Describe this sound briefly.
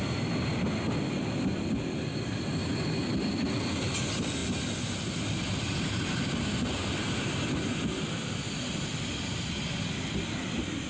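A steam passenger train rolling slowly past at close range.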